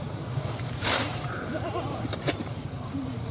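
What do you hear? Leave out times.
Hand-milking a cow: short hissing squirts of milk.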